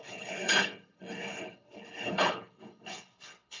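Steel parts of a homemade belt-sander frame being handled: scraping, then two loud metallic clanks, one just under a second in and one past two seconds, followed by a few lighter knocks near the end.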